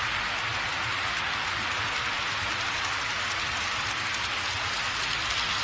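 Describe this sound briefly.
HO-scale model trains rolling on KATO Unitrack.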